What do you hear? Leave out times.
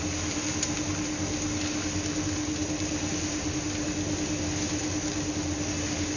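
Wheat-roasting machine running steadily, a constant hum with one steady tone over an even rushing noise as roasted wheat grains pour down its mesh chute into a basket.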